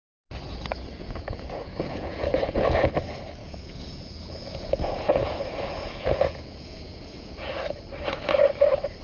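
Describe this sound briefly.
Paragliding harness and gear being handled close to a helmet camera's microphone.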